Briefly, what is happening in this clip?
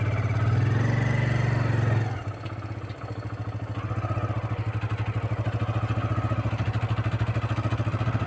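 Motorcycle engine running steadily at a low, even pitch as it rides along.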